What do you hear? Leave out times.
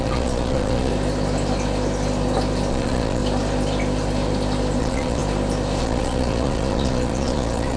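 Aquarium filter running: a steady hum with water trickling and faint drips.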